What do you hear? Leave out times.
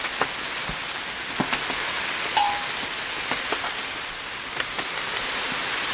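Heavy hailstorm with rain: a steady hiss of rain and hail falling, broken by many sharp, irregular knocks of large hailstones striking.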